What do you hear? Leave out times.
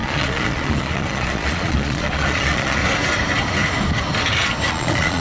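Bombardier Flexity 2 tram passing close by on street track: a steady rumble of steel wheels on the rails with a faint high whine above it.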